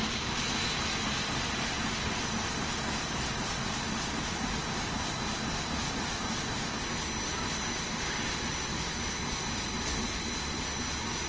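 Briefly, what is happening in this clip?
Corn flakes production line machinery running steadily: a constant roar with a thin, steady high whine above it.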